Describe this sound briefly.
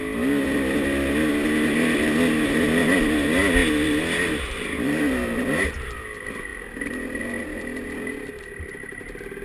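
Dirt bike engine revving up and down as it is ridden.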